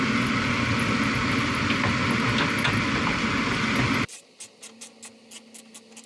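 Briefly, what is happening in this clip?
Steady background hiss and hum with a few light clicks of a screwdriver on the headlight's mounting screws.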